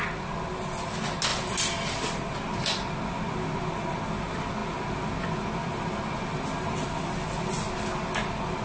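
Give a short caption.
Steady mechanical hum with a few held tones, with scattered clicks and knocks.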